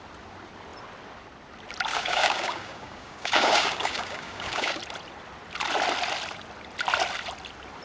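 Legs wading through shallow water, the water sloshing and splashing in about six separate bursts, a second or so apart.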